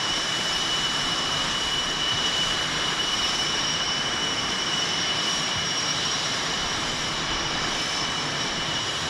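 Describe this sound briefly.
F/A-18 Hornet's twin jet engines idling: a steady rushing noise with a constant high-pitched whine on top.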